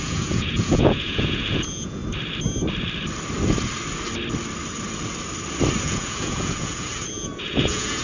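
Small electric drive motors of an RC toy bulldozer whining in on-and-off spurts as it is driven, over a steady gear and track rattle while it pushes loose dirt, with a few brief louder surges.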